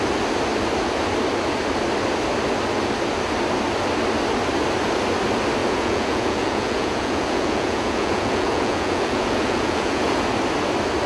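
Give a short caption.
Floodwater rushing out of Kaw Dam's open spillway gates and churning in the basin below, a high-volume flood release. Loud and steady throughout, a dense rushing of water and spray.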